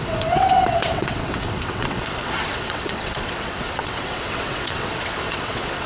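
Campfire crackling faintly in the quiet woods, with sparse, irregular snaps. A short wavering tone sounds about half a second in.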